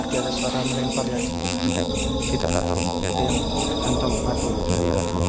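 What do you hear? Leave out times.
Crickets chirping at night.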